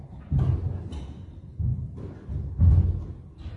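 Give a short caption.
Squash rally: the ball is struck by rackets and hits the walls in an irregular series of sharp knocks.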